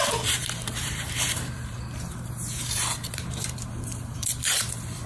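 Blue painter's tape being torn and pressed onto a paper plate: scattered short crackles and rips, the loudest at the start and a little before the end.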